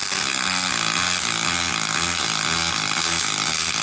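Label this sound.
welding arc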